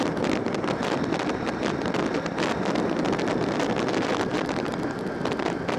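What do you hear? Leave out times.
Honda VFR750's V4 engine pulling hard.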